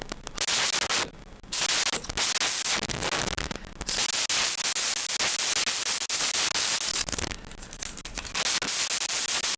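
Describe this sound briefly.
Loud, continuous crackling static-like noise that thins out briefly several times.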